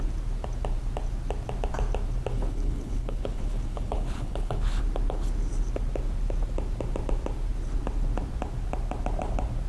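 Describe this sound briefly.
Stylus tapping and scratching on a tablet's glass screen during handwriting: faint, quick clicks in irregular clusters over a low steady hum.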